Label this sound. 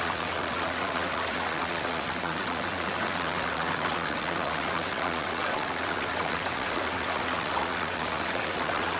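ambient noise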